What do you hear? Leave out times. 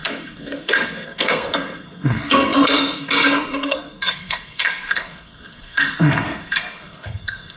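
Hand ratchet wrench clicking in quick runs with metal clinks as exhaust manifold bolts are worked loose.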